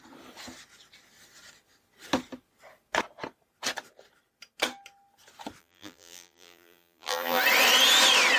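Cordless AOETREE leaf blower's brushless motor run briefly near the end: a whine with rushing air that rises to a peak and winds down again over about two seconds. Before it, a few sharp clicks as the battery is fitted and the blower handled.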